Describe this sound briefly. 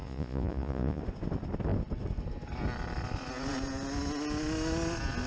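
Motorcycle engine heard from on board, accelerating through the gears: its pitch climbs and drops back at each shift.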